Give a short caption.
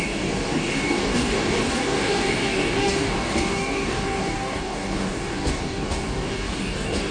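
Vande Bharat Express electric multiple-unit train pulling away and running past at close range: a steady loud rumble of the coaches and wheels on the track.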